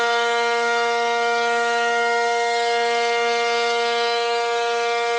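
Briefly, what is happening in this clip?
ACA Cyclone 125 outdoor warning siren winding up.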